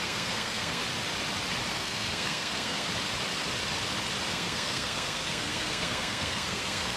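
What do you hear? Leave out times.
Waterfall pouring over a rock ledge into a plunge pool: a steady, full rush of falling water.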